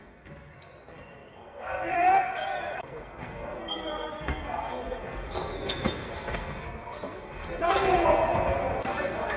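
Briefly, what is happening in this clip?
Basketball game sounds in a large sports hall: a basketball bouncing on the wooden court, with players shouting and calling out, echoing.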